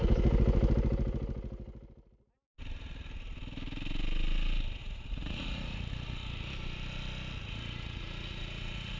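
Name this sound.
motorcycle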